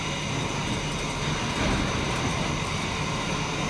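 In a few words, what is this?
induction heater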